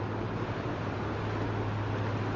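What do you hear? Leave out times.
Steady rush of a fast-flowing river running over rocks.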